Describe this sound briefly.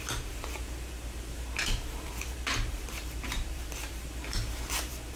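2015/16 Upper Deck hockey cards being sorted by hand.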